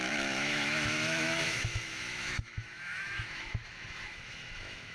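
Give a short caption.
Honda CRF250R's single-cylinder four-stroke engine under race load, repeatedly revving up and dropping back as it is ridden hard around a motocross track, heard from a helmet-mounted camera. Sharp knocks and thumps come through over the bumps.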